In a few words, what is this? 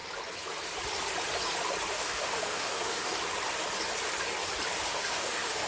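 stream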